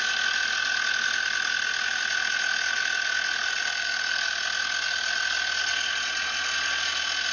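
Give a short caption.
PM-25MV benchtop milling machine running with its spindle turning but not yet cutting: a steady whine over an even hiss.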